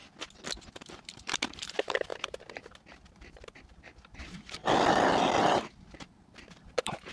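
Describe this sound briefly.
Wax crayons clicking and tapping against each other and against a metal bowl as they are packed upright around its inside.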